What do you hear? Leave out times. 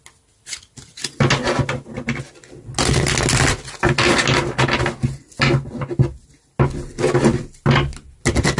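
A deck of tarot cards being shuffled by hand.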